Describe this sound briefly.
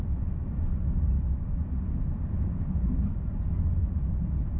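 Passenger train running, heard from inside the passenger car: a steady low rumble of the wheels on the track.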